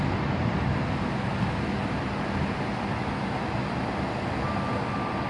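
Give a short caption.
Heavy rain falling steadily during a thunderstorm.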